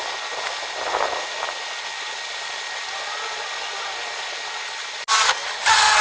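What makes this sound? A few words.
cordless drill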